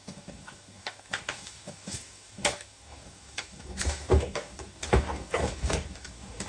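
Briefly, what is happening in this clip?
Wrench turning the forcing screw of a tie rod end puller, drawing a new wheel stud into a wheel hub: a run of small metal clicks and knocks.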